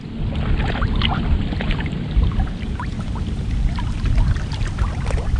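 River water lapping and splashing at the bank: many small, irregular splashes over a steady low rumble.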